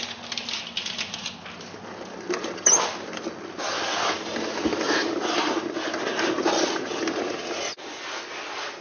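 Irregular metal clunks and scrapes as a removed 231 transfer case is handled and lowered to the floor, with the rustle of someone shifting underneath the vehicle.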